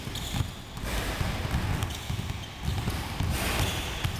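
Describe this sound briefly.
Several basketballs dribbled at once on a wooden gym floor: a dense, continuous run of overlapping bounces.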